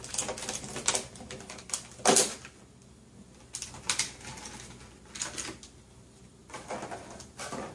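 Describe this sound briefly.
Clear plastic blister packaging crackling and clicking in short irregular bursts as hard plastic toy cupcakes are pulled out of it and set down on a wooden table.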